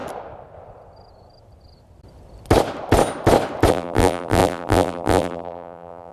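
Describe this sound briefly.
Rock Island Armory AL22M .22 Magnum revolver firing.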